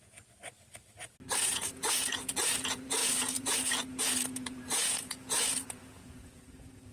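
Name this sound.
ferro rod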